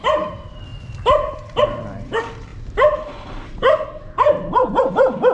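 Dog barking repeatedly, the barks spaced about half a second to a second apart, then coming quickly, several a second, near the end.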